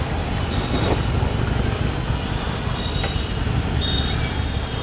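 Harley-Davidson Sportster 883 Superlow's air-cooled V-twin engine running steadily with a deep, continuous rumble, mixed with road and traffic noise.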